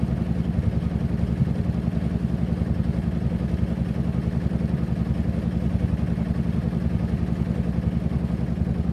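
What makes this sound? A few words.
boat motor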